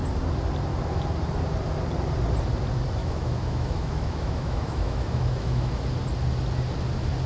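Outdoor ambience: a steady low rumble with faint, brief high chirps scattered through it, and a single sharp click near the end.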